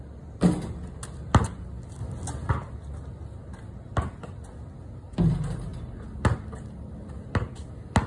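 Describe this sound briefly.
Basketball bouncing on a concrete driveway: single sharp bounces at uneven intervals, over a steady low hum.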